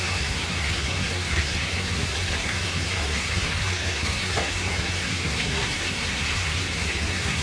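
Floured shrimp deep-frying in hot oil, a steady, even sizzle of bubbling oil, with a low steady hum underneath.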